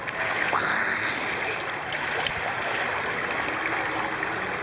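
Swimming-pool water churning and lapping around a camera held at the surface, a steady rushing noise.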